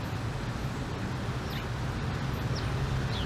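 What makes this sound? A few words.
duckling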